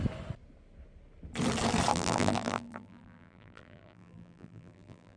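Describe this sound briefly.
A car tyre rolls onto a plastic bag of water beads and bursts it, with a wet, splashing crunch and squelch.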